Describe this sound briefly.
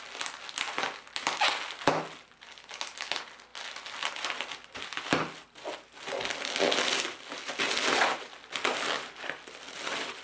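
Plastic bubble wrap being handled and unwrapped, rustling in irregular bursts.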